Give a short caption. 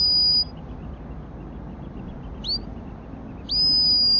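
Sheepdog handler's whistle commands to the working dog: three high whistles.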